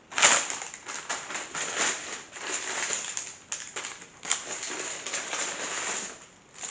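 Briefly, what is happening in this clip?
Paper takeaway bag and food wrappers rustling and crinkling as food is unpacked.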